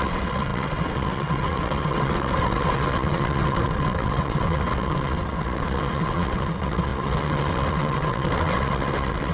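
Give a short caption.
Motorcycle engine running while riding at road speed, with wind rushing over the camera microphone.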